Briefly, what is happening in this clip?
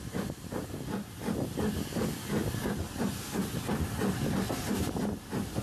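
Steam train hauled by S&DJR 7F 2-8-0 No. 53809 running along the line, heard from a carriage window: a steady hiss of steam with a quick, even beat.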